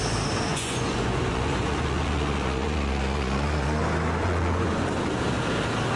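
Heavy diesel truck engines running at idle with a steady low drone. A hiss of compressed air cuts off sharply about half a second in, and a deeper engine note holds from about a half to four and a half seconds in.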